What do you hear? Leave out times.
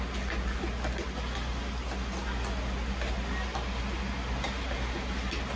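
Hands squishing and mixing wet plantain pudding batter in a glass bowl, with irregular light clicks against the glass. Behind it, a steady hiss of heavy rain outside.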